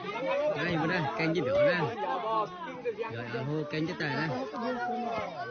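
Several people talking over one another in lively, overlapping chatter.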